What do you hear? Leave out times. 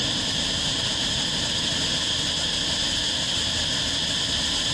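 Steady high-pitched chorus of insects at dusk, with the low wash of small waves breaking on the beach beneath it.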